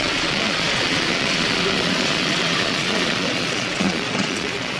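A model passenger train running past on the layout's track: a steady rushing of wheels and motor that swells and then eases off near the end. Voices murmur faintly in the background.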